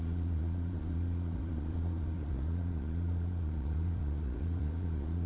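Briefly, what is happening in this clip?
Motor of an aluminum duck boat running steadily under way.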